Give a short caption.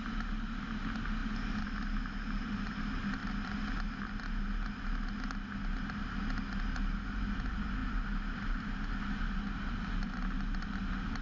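Storch HS microlight's engine and propeller running steadily at low power on approach and landing, with a constant drone.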